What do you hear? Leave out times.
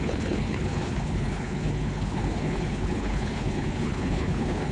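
Mini-split outdoor unit running, a steady low drone of its compressor and fan.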